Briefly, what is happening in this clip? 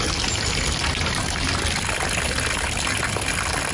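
Water pouring steadily from bamboo spouts into a granite chozuya, a shrine purification basin, splashing as it falls.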